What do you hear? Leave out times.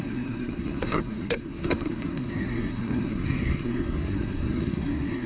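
Steady low rumble of background noise.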